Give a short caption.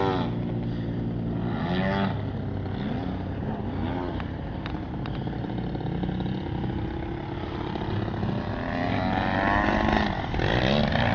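Two giant-scale Extra 330SC radio-controlled aerobatic planes flying together, their engines and propellers droning continuously.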